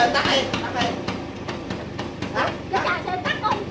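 Vintage Vespa scooter engine running with a rough, uneven clatter while the men try to switch it off, with indistinct voices over it.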